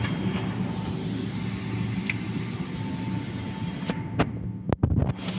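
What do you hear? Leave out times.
Airliner cabin noise: a steady low hum and hiss from the engines and air conditioning, with a few light clicks.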